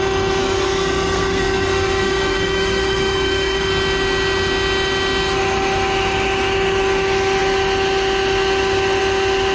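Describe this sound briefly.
Table-mounted router running at full speed with a steady high whine while a board's edge is fed past the bit along the fence, jointing the edge straight.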